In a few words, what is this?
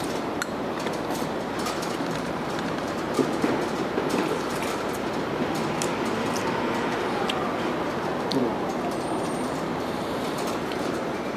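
rumbling noise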